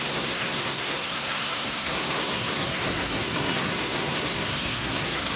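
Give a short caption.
Heavy rain pouring steadily in a thunderstorm.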